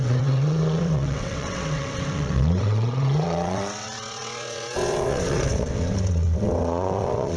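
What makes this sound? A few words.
car engine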